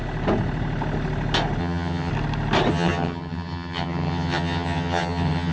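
Mini excavator's diesel engine running steadily, with several sharp metal clanks as the machine is unloaded off a trailer.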